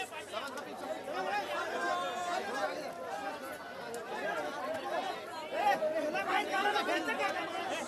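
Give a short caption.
A dense crowd of many people talking and calling out over one another, with brief louder surges of voices.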